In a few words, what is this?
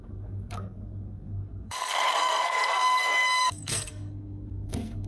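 tap water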